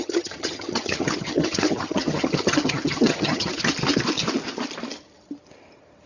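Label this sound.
water squirting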